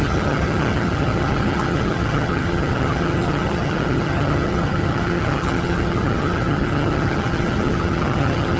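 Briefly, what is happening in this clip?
Steady low drone of the Osprey 2000 car ferry's diesel engines running under way, heard on board.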